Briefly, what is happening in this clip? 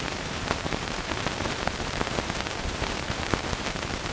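Steady hiss with faint scattered crackles and clicks, the surface noise of an old film soundtrack over a stretch with no recorded sound.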